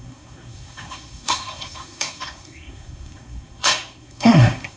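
Small metal clicks and taps as the cadmium-plated throttle linkage rods are handled and pressed into place on the engine, three sharp clicks spread over a few seconds. Near the end there is a brief, low, falling voice sound.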